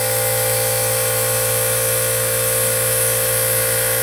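Small electric airbrush compressor of a Revell Airbrush Basic Set buzzing steadily, with the airbrush hissing as it sprays paint.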